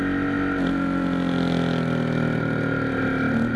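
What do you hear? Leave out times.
Motorcycle engine running on the move.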